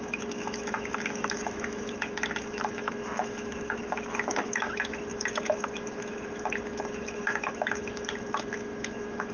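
Wort dripping and trickling from the brass spigot of a cooler mash tun into a plastic pitcher: faint, irregular drips and splashes with a steady low hum behind. The spigot is run slowly during vorlauf (recirculation) so the grain bed doesn't clog.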